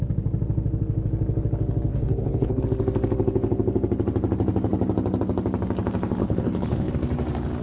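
A big engine idling with a rapid, even, pulsing beat that fades out near the end.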